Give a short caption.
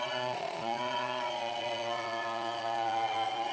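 Home-built chainsaw modelled on the Stihl 070, a large two-stroke, running at full throttle while ripping medang timber lengthwise.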